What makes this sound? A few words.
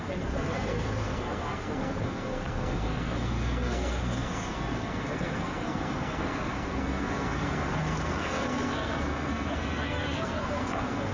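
bus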